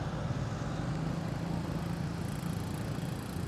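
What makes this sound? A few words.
traffic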